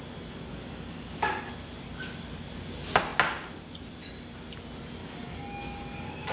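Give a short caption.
Tableware knocking on a restaurant table.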